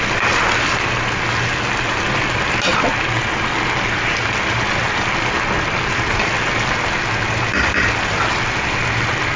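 Wooden spoon stirring half-cooked rice in a large aluminium pot over a steady hiss from the simmering pot. A few sharp knocks of the spoon against the pot, two close together about eight seconds in.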